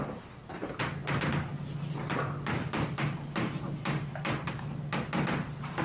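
Chalk on a blackboard as words are written: a quiet, quick, uneven series of taps and short scrapes, starting about half a second in.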